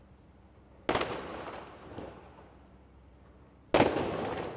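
Aerial fireworks bursting overhead: two loud bangs about three seconds apart, each followed by an echo that dies away over about a second.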